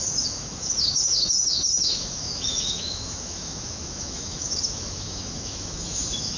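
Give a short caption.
Forest birdsong.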